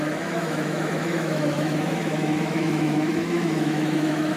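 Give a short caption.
Powerful commercial countertop blender running steadily, its motor humming as it purées a thick fufu mixture smooth.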